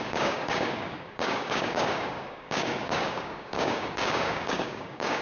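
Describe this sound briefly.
Lesli 'Wütende Heidi' 100-shot fireworks battery firing.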